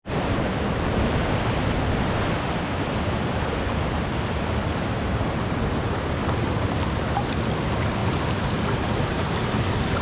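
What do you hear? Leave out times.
River flowing, a steady rush of water.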